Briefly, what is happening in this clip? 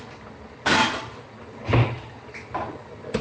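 A series of household knocks and clunks.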